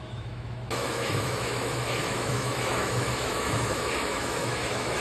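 Handheld hair dryer blowing a steady rush of air. It starts abruptly about half a second in.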